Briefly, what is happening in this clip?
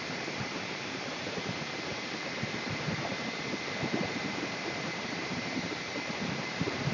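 Handheld hair dryer blowing steadily: a rushing air noise with a thin, steady whine. It is drying a freshly sprayed coat of leather dye.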